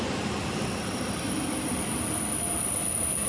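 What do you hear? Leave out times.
JR Hokkaido 789 series 1000 subseries electric multiple unit rolling slowly along the platform, with a steady rumble of wheels and running gear.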